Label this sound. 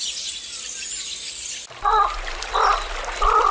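frog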